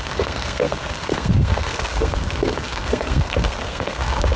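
Rain falling, with scattered light taps of drops. Low thumps of footsteps on wet ground come at a walking pace.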